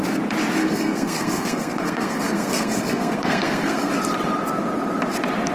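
Chalk scratching across a blackboard as words are written, with scattered sharp ticks as the chalk strikes the board.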